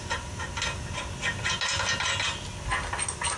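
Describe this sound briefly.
Hand ratchet clicking in short, irregular runs as bolts are run in to fasten a tractor's side frame rail to the engine block.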